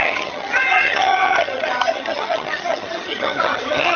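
Players and onlookers shouting and calling out during a football match, several voices overlapping, with one longer held shout about a second in.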